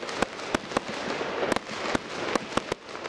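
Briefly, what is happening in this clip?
Aerial firework display.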